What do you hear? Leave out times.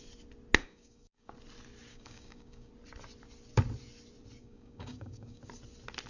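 Hands crushing and crumbling gym chalk: irregular crisp crunches and crackles with softer scrunching, a few sharper snaps, over a faint steady hum.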